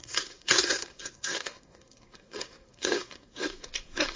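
Chewing a mouthful of crunchy pork: a series of separate crisp crunches, the loudest about a second in.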